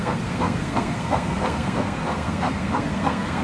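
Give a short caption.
Train running slowly past a station platform, heard from an open carriage window.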